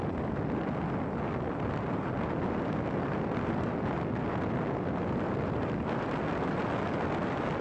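Steady, loud wind rush buffeting the microphone of a phone carried on a moving motorcycle, with the ride's vehicle noise blended underneath.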